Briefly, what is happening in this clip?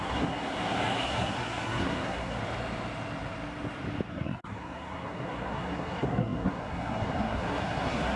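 Road traffic passing close by, heavy diesel vehicles such as buses among it, engines running.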